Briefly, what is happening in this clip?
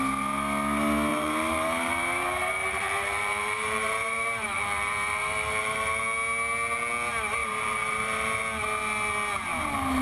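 Stock 2004 Honda CBR600RR's inline-four engine at racing speed, its pitch climbing and falling over and over, with quick dips at gear changes, heard from on board with wind rush on the microphone.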